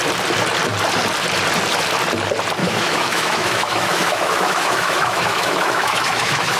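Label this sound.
running water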